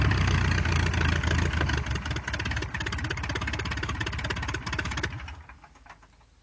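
De Havilland Tiger Moth's single four-cylinder Gipsy Major piston engine, heard from outside, running down after switch-off: its firing beats slow and spread apart as it fades. About five seconds in it dies away to a few faint last knocks.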